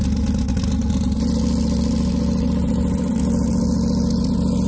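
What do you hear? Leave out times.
LS-swapped twin-turbo V8 in a BMW E36 running steadily at low, even revs, a loud, constant engine note with little change in pitch.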